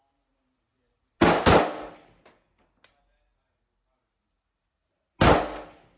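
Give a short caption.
A WASR AK rifle fitted with a KNS adjustable gas piston, fired slowly in semi-auto.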